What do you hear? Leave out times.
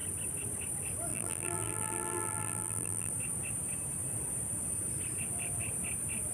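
Insects singing: a steady, high-pitched drone.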